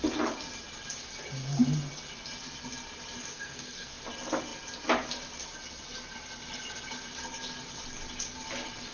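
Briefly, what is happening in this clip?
Water running steadily out of an open wall supply pipe stub where the flush valve has been removed, pouring down onto the toilet, with a few sharp clicks and clinks of the chrome flush-valve parts being handled.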